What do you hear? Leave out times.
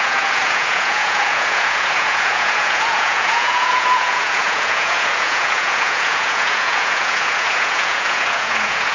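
Large audience applauding in a concert hall.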